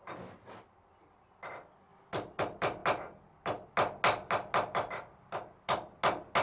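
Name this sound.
hammer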